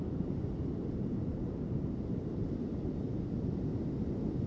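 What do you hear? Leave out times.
Ocean surf breaking on a sandy beach.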